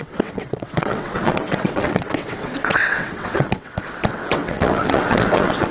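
Karate sparring: a rapid, irregular run of sharp slaps and thuds from bare feet stamping and shuffling on foam mats and punches and kicks landing on the gi and sparring mitts.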